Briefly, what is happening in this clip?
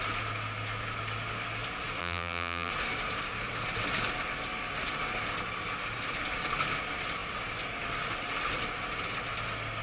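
A 75-horsepower ISEKI tractor being driven, heard from inside its cab: a steady engine and drivetrain whine with light rattling of the cab.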